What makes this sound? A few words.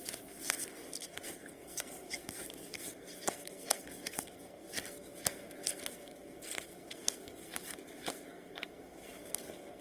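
trading cards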